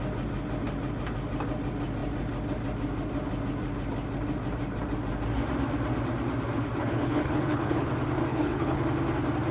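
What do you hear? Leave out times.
Massey Ferguson 1805's Caterpillar 3208 V8 diesel idling steadily, heard from the cab.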